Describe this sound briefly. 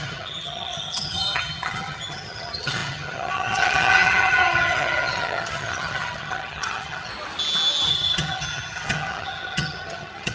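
Busy gym noise in a large echoing hall: players' voices calling and shouting.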